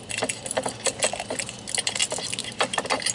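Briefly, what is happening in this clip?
A loud, steady hiss of a pressurised jet.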